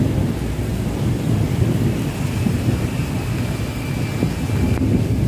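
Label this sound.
rain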